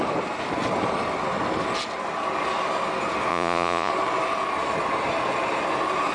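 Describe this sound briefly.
Propane roofing torch burning steadily with a continuous rushing noise as it heats the bitumen torch-down membrane to melt it onto the roof.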